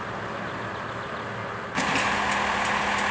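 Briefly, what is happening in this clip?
Diesel engine of a tracked demolition excavator running steadily.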